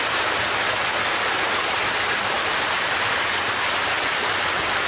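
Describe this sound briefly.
A small stream spilling over rocks in a little cascade, a steady rushing of water.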